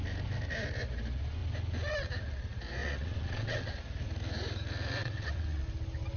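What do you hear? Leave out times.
ATV engine running while riding, its low note swelling and easing with the throttle.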